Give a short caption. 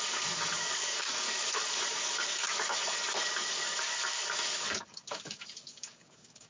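Bathroom sink tap running in a steady faint hiss, with a few light clicks.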